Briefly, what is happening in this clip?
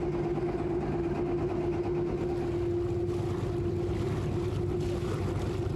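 The engine of a motorized river boat running steadily at cruising speed, a loud, even drone with a steady hum.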